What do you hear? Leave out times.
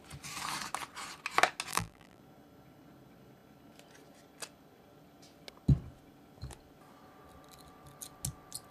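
A cream cheese tub being opened.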